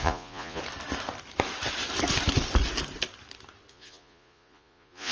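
Clear plastic film on a diamond-painting canvas crinkling as it is handled, with light scattered taps, dying away to near silence for the last second or two.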